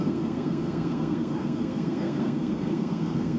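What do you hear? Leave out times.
Cabin noise of a Boeing 737-700 climbing out after takeoff: the CFM56-7B turbofans at climb power with rushing air, a steady low roar heard from inside the cabin.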